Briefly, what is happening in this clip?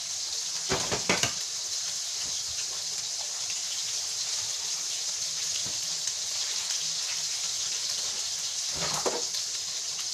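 Milkfish (bangus) pieces shallow-frying in hot oil in a pan: a steady sizzle with a few brief, louder crackles.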